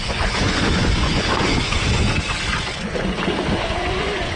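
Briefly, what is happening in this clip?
Mountain bike descending a dirt singletrack, heard from a camera on the bike: wind buffeting the microphone in a gusty low rumble, tyres running on loose dirt, and the bike rattling in short knocks over bumps.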